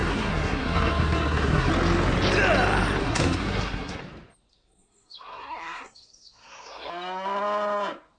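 An engine running with a steady rumble that stops about four seconds in; then a cow moos twice, a short moo followed by a longer one.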